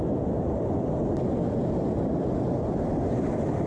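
Steady low rushing noise of breaking surf washing around close by, mixed with wind buffeting the microphone.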